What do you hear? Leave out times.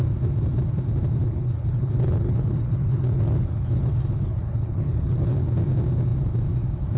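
Steady low rumble of wind on an outdoor nest-cam microphone.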